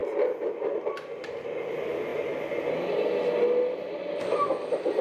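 Simulated diesel engine sound from the onboard sound system of a 1/14 Kabolite K970-100S hydraulic RC excavator, running steadily through the model's small speaker.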